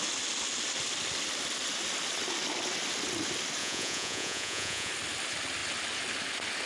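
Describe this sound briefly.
Rainwater runoff rushing steadily along a field irrigation channel and across flooded paddy fields, an even, constant hiss of flowing water.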